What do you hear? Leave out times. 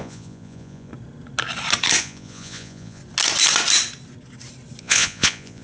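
Glock pistol's slide being fitted back onto the frame and the gun function-tested, the check after installing a new slide lock: a series of short, sharp mechanical clicks and snaps of the slide and trigger. They come in small groups.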